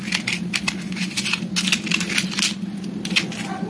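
A matchstick struck again and again against a matchbox's striking strip: a series of short, irregular scratching rasps over a steady low hum.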